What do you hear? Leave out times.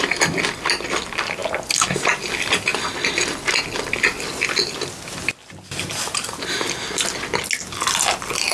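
Crunching and chewing of a seasoned fried chicken drumstick: the crisp coated skin crackles between the teeth in dense, irregular crunches.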